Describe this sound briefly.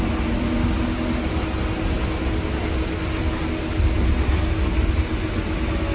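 Cabin noise inside a Heuliez GX337 Linium battery-electric bus under way: a low road-and-tyre rumble that swells and eases, over a steady hum.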